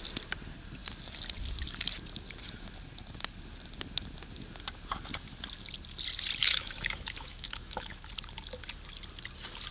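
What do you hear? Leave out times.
Meat and onions frying in a pan, sizzling and crackling with scattered ticks.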